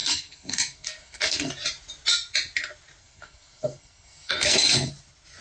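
Small glass jars and metal screw-on lids clinking and knocking together as a baby handles them, fumbling a lid onto a jar, with a longer scraping rattle about four and a half seconds in.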